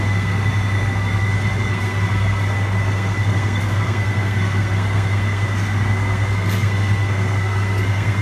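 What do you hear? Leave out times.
Steady machine hum, low and unchanging.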